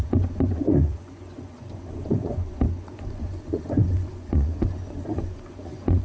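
Choppy sea water slapping against a fishing kayak's hull in a run of irregular knocks and splashes, several half a second in bunches.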